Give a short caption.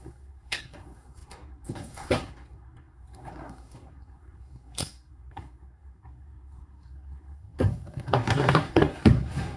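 Scattered knocks and thunks of hands working at an Indesit condenser tumble dryer whose drum has stopped: the door being shut and the mains plug being pulled from the wall socket.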